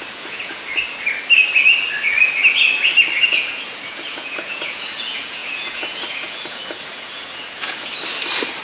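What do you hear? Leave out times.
Small birds singing in three bursts of quick, high chattering notes.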